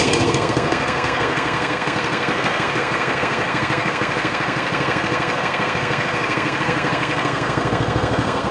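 Briggs & Stratton single-cylinder mower engine running steadily with an even beat, freshly restarted after fuel that had hydraulically locked the cylinder was cleared. It begins to die away near the end.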